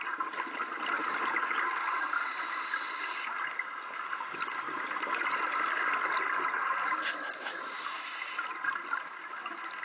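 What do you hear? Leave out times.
Scuba diver breathing through a regulator underwater.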